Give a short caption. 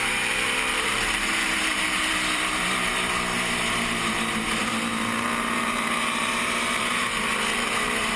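1972 Honda CB350's parallel-twin engine running hard at racing speed, under heavy wind rush on a helmet-mounted microphone.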